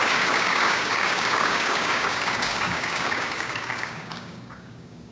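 Audience applause, dying away gradually over about five seconds to near silence.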